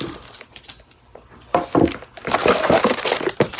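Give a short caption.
Cardboard box and plastic wrapping being handled while a knife is unwrapped: rustling and crinkling, a quieter pause.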